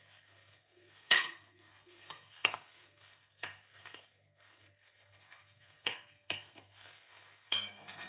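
Minced beef being mixed by hand in a glass bowl with a plastic-gloved hand: soft wet squishing and plastic rustle, broken by a few irregular sharp clicks, the loudest about a second in and near the end.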